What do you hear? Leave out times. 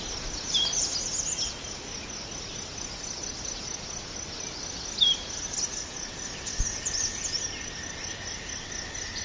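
Woodland ambience.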